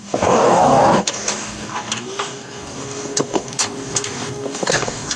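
A burst of rustling noise about a second long, then scattered sharp clicks of a wrench loosening the 15 mm oil drain plug under the truck, over a faint steady hum.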